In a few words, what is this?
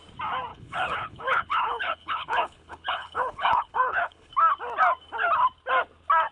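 dog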